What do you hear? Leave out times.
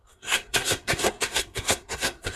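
A deck of tarot cards being shuffled and handled by hand.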